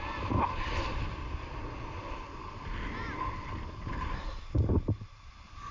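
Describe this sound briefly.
Wind buffeting the microphone of a body-mounted camera.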